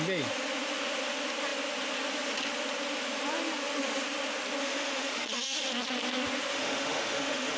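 A cluster of honey bees on their open comb, humming steadily. A brief rustling noise comes about five seconds in.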